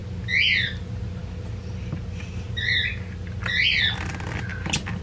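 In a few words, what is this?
bird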